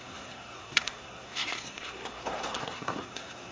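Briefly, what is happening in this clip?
Stiff stamp-album pages being turned in a three-ring binder.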